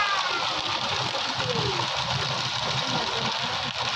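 Heavy rain falling steadily on a village street, a dense, even hiss of downpour.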